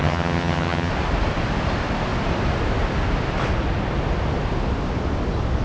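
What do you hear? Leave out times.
Steady rush of water from the waterfall and the fast river below it.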